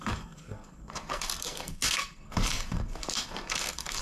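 Paper wrapping of a takeaway food parcel crinkling and rustling as the string tied around it is pulled off. It is fairly quiet at first, then a dense crackle starts about a second in and goes on.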